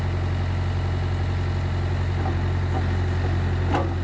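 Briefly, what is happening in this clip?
Caterpillar 416D backhoe loader's four-cylinder diesel engine running steadily while the backhoe boom and bucket are worked hydraulically.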